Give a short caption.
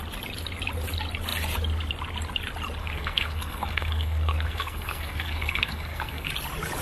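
Shallow creek water trickling over stones and pebbles, a steady babble of small splashes above a low, steady rumble.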